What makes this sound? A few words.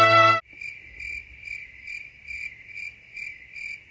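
cricket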